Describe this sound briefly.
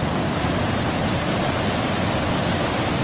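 Fast mountain stream rushing white over rocks and down a small waterfall.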